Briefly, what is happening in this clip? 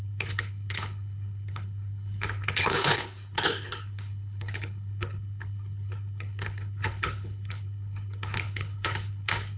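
Hand tools and small RC-car parts clicking and tapping irregularly while the buggy's front end is taken apart.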